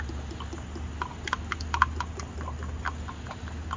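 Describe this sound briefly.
Plastic quart bottle of CVT fluid glugging as it empties into a funnel, with rapid, irregular pops and gurgles as air bubbles back into the bottle. A low steady hum runs underneath. This is the transmission being refilled after draining.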